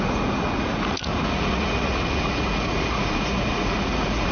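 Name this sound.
cooling fan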